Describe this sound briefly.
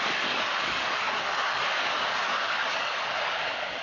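Boeing 757-200 jet airliner rolling out on the runway just after touchdown, its engines loud.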